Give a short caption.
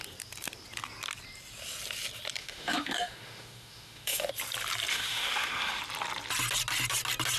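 Instant coffee being made in a metal camp mug.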